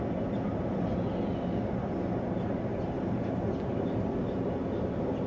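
Steady low rumble of a cruise ship's engines and machinery, heard from the open deck as the ship gets under way, with an even noise and a faint steady hum.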